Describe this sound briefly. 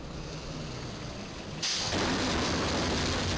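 Box delivery truck's roof striking and scraping along the steel crash beam of a low railroad bridge.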